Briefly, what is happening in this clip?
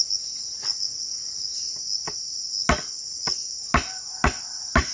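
Insects chirring steadily.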